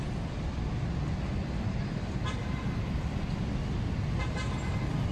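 City street traffic noise: a steady low rumble of passing cars, with two short, higher-pitched sounds near the middle, which may be horn toots.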